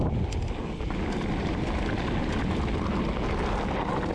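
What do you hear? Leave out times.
Wind buffeting the microphone over tyre and trail noise from a mountain e-bike riding downhill, with scattered clicks and rattles.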